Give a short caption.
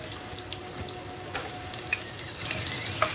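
Food sizzling in oil in a frying pan, stirred with a wooden spatula that gives scattered small clicks and scrapes.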